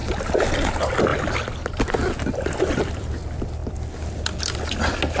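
Water splashing and sloshing around a kayak as a hooked bass is played in on rod and reel, with a few sharp knocks near the end.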